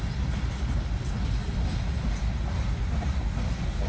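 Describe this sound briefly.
CN freight train cars rolling past on the rails: a steady, loud, low rumble with faint clicking of wheels over the track.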